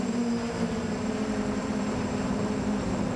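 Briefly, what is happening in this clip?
F450 quadcopter's electric motors and propellers buzzing continuously, heard close up from the drone's own camera.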